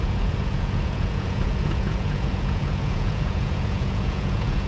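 Vintage farm tractor engines running steadily, a low even engine drone with no changes in pace.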